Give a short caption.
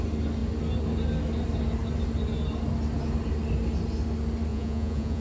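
Lotte World monorail car running along its track, heard from inside the car: a steady low rumble with a constant motor hum.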